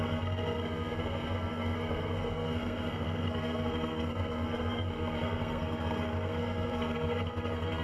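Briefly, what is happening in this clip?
Motorboat engine running steadily at speed, heard from on board with wind rushing past.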